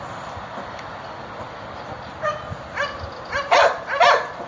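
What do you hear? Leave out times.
A dog barking off and on.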